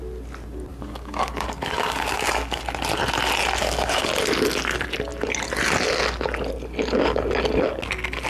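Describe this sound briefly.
Close-miked ASMR eating sounds: loud, crisp crunching as teeth break through the Hot Cheetos crust of a fried chicken drumstick, coming in repeated clusters of bites, with wetter chewing between them.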